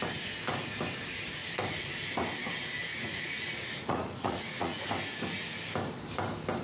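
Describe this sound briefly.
Meat cleavers chopping mutton on wooden log chopping blocks: many quick, irregular strikes, overlapping from more than one block.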